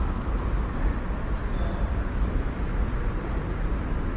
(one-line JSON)
{"title": "cologne, marzellenstr-eigelstein, unterführung", "date": "2008-12-30 14:32:00", "description": "unterführung nachmittags, vorbeifahrende pkws, fahrardfahrer und fußgänger, zugüberfahrt\nsoundmap nrw: social ambiences/ listen to the people - in & outdoor nearfield recordings", "latitude": "50.95", "longitude": "6.96", "altitude": "54", "timezone": "Europe/Berlin"}